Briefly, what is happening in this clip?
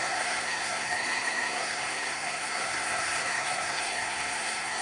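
Handheld craft heat tool blowing steadily to dry wet watercolor paint: an even rushing whir with a faint steady whine.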